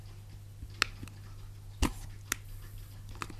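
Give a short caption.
Handling of a phone case and phones on a table: a few scattered sharp clicks and taps.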